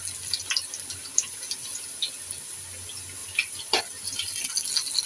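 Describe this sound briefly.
Battered eggplant slices deep-frying in hot oil in an aluminium wok: a steady low sizzle dotted with frequent small crackles and pops, a few of them louder.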